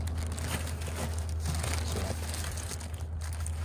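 Crinkling and rustling of packaging as small smoker latches are handled, over a steady low hum.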